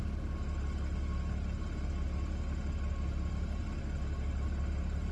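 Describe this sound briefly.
Steady low engine rumble heard from inside a vehicle cab, even and unbroken, with a faint steady whine above it.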